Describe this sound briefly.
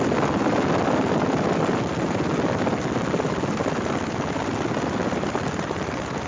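UH-60 Black Hawk helicopter in flight, heard from aboard: a steady, loud noise of rotors and twin turboshaft engines.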